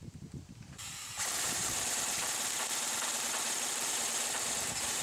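Airsoft rifle firing one long burst on full auto, a steady mechanical buzz of rapid shots lasting about four seconds before it cuts off.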